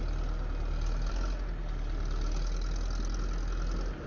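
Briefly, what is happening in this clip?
Fiat-Allis 8D crawler bulldozer's diesel engine running under load as the machine climbs onto a trailer, with repeated clanks and knocks from its steel tracks and the ramps.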